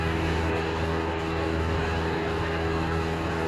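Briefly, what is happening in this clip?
Single-engine light airplane's piston engine and propeller running steadily in cruise flight. It is a loud, even drone with a rushing hiss of air and no change in pitch.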